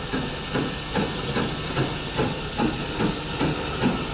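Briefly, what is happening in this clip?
Steam locomotive working.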